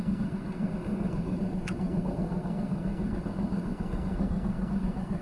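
Small boat motor running steadily at an even speed, a low hum. A single sharp click about one and a half seconds in.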